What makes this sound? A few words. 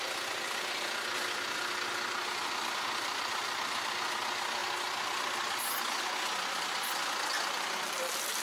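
tractor engine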